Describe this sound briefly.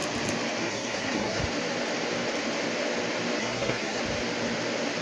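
Steady room noise: an even hiss with a faint low hum.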